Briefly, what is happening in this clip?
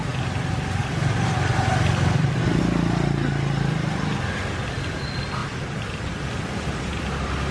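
Panasonic inverter refrigerator compressor running and puffing ("phì phè") as it pumps air out of the fridge's sealed system to pull a vacuum. A steady low rumble, mixed with street traffic, runs under it.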